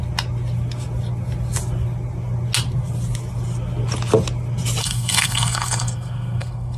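Sharp clicks and a knock from handling a metal folding knife, the loudest click about two and a half seconds in. Then a clear plastic bag crinkles for about a second as the knife is worked into it.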